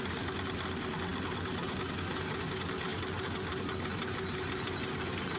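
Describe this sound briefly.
Crawler-mounted rock drilling rig hammering a hole into rock: a steady, rapid percussive clatter over its running engine.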